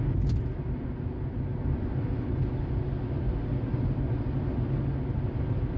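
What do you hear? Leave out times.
Car driving at highway speed, heard from inside the cabin: a steady low rumble of tyres on the road and the engine.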